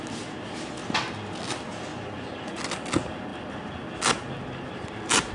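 Rustling of a heavy camouflage winter jacket's fabric as it is lifted and unfolded by hand, with a handful of short, sharper rustles over a steady background hiss.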